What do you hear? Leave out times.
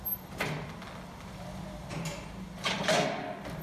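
Chevrolet Silverado pickup engine idling with a steady low rumble. Three short, loud sudden sounds break in.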